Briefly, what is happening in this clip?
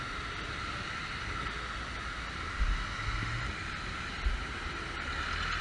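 Steady background traffic and wet-road noise with wind on the microphone, and a few dull low thumps.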